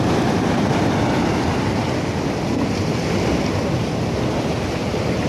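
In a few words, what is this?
ocean waves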